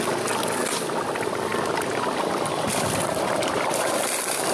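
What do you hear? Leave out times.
A pot of chicken gravy bubbling and steaming over a wood fire.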